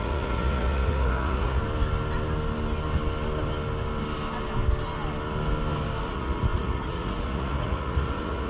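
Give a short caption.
A small motorboat's engine running steadily under way, with a constant droning hum over the rush of water and wind.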